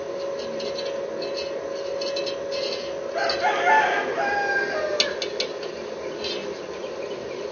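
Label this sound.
bird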